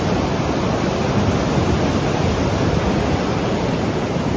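Steady rushing of a muddy river in flood.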